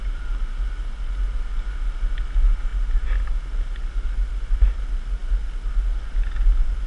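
Steady low rumble of dirt bike engines idling on the start line, mixed with wind noise on the helmet-camera microphone.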